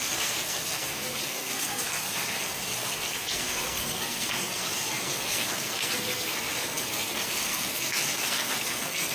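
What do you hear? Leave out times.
Heavy rain falling steadily on wet ground, with scattered individual drop ticks.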